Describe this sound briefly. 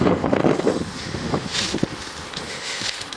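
Wind buffeting the microphone with a steady rush, broken by irregular rustles and knocks from brush and low shrubs being pushed through close by.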